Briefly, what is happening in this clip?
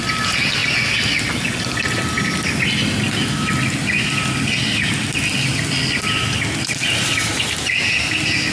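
Birds chirping and calling.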